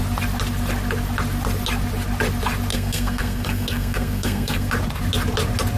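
Spatula stirring thick grated cassava mixture in a metal wok, knocking and scraping against the pan in irregular sharp clicks several times a second, over a steady low hum.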